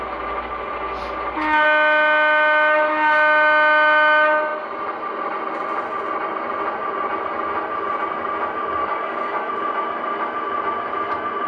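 HO-scale model diesel locomotive's DCC sound decoder blowing two long horn blasts back to back, about one and a half seconds in, over its steady engine sound with a constant whine.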